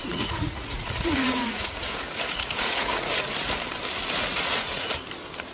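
Leaves and dry undergrowth rustling and crackling as a person shifts and gets up from a bed of leafy branches. There is a brief low falling sound about a second in.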